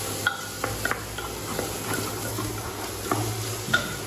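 A spatula stirring and scraping onion-tomato masala around a metal pot as it sizzles and fries, with short scrapes and knocks against the pot once or twice a second.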